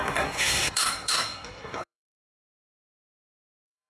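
Steel tubes scraping and knocking against each other as a bicycle handlebar stem is pushed into the mini-bike frame's steering tube: several short scrapes in the first two seconds. The sound then cuts off to dead silence about two seconds in.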